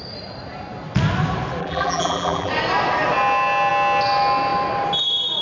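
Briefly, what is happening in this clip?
Indoor basketball game in a large hall: players' and coaches' voices calling out over a basketball bouncing on the hardwood court, with the hall echoing.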